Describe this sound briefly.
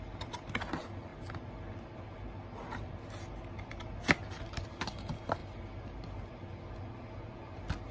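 Cardboard CD card sleeves being handled: light scrapes, taps and rustles of card against card and the tabletop, scattered through.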